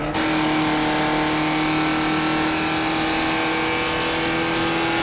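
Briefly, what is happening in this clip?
Porsche 944 Spec race car's four-cylinder engine, heard from inside the cockpit, running hard at high revs under racing load.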